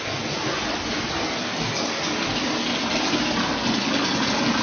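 Bathtub tap running, a steady gush of water pouring into the tub.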